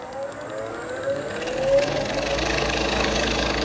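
Wood lathe motor spinning up, its whine rising in pitch over about two seconds, then running steadily while a turning tool cuts a maple ring down to diameter, with a hiss of shavings coming off.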